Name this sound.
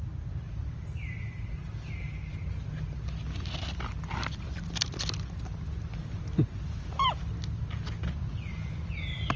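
animal call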